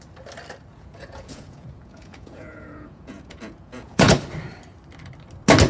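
Pneumatic nail gun firing twice, about a second and a half apart, driving nails through wooden window trim into the wall. Each shot is a sharp, very loud crack.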